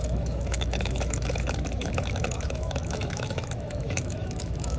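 Fingers tapping and handling plastic-packaged items, giving quick, irregular sharp taps and light plastic crinkle, over a steady low hum.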